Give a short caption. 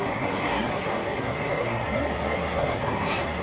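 Large engine lathe running with a steady mechanical drone from its motor and gearing.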